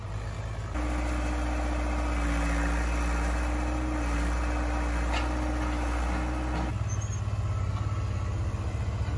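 Engines of a utility vehicle and a backhoe loader running steadily. The engine sound changes abruptly about a second in, and again a little past halfway.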